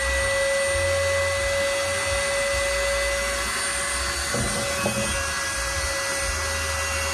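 Trim router used as the spindle of a 4-axis CNC router, running with a steady high-pitched whine while carving a wooden workpiece that turns on the rotary axis. A low rumble comes and goes as the cut changes.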